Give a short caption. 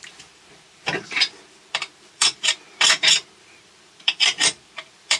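Small steel open-ended spanner clicking against a nut and bolt and the ring magnets that pull at it as the nut is tightened by hand: sharp, irregular metal clicks, often in pairs or small clusters.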